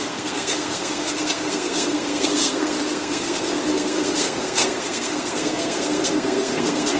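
Pen writing on paper: faint, scattered scratching strokes as words are written out by hand, over a faint steady low hum.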